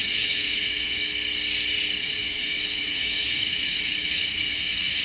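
Crickets chirping at night: a steady high trill, with chirps repeating about twice a second.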